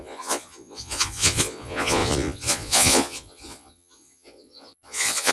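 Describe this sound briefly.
Footsteps in boots crunching and snapping dry twigs and dead reed stalks on a muddy bank: irregular crackles and snaps with dull footfalls.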